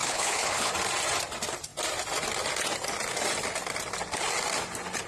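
Plastic wheels of a toy car-carrier truck rolling and grinding over gritty concrete as it is pushed along, with a continuous rattle of the die-cast cars in its case and a short break about one and a half seconds in.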